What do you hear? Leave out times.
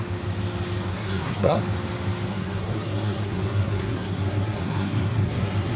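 Diesel engine of a loaded 150-tonne mining haul truck running.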